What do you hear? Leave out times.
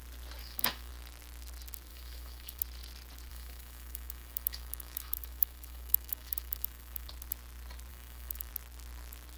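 Steady low electrical hum, with faint scattered clicks and rustles of gloved hands handling wires and a small circuit board.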